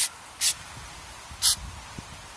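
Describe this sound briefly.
Aerosol can of grey spray paint giving about a dozen short, quick bursts of hiss onto paper.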